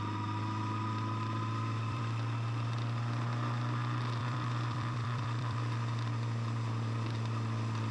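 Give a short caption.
Vehicle engine running steadily at cruising speed, a steady low drone with road and wind noise.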